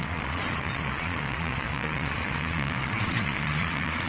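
Gloved hand scraping and sifting through loose, crumbly soil in a dig hole, with a few faint scratches over a steady low outdoor rumble.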